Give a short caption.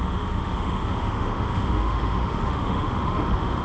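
Street traffic rumbling.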